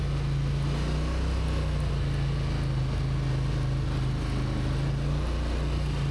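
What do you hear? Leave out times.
Vehicle engine running continuously under load, its pitch stepping up and down with throttle and gear changes.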